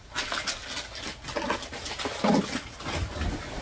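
A quiet room with a few faint, brief handling noises, from small cardboard blind boxes and vinyl mini figures being handled and set down.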